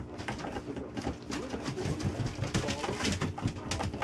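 Nine-week-old puppies gnawing on an upside-down plastic stool: a busy run of small clicks and knocks of teeth and paws on the plastic over a rustle of newspaper, with soft puppy grumbles.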